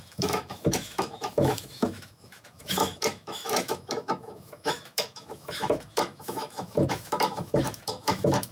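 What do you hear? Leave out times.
Rapid, irregular metallic clicks and knocks of an adjustable wrench working on brass pipe fittings as the nuts on a shower diverter valve are tightened.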